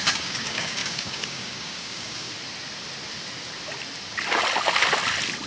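Water splashing as a hooked zander is brought to the bank, with a louder burst of splashing lasting about a second and a half near the end.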